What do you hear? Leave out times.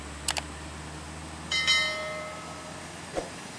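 Bus diesel engine working through the mountain curve.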